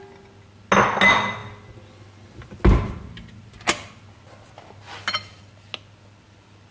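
Metal clinks and knocks around a stainless steel stand-mixer bowl: a ringing clang right at the start, two sharp knocks about a second in, and a heavier thud about two and a half seconds in. Lighter scattered clicks follow and die away.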